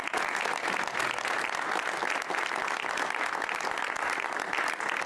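A roomful of people applauding, a dense, steady clapping.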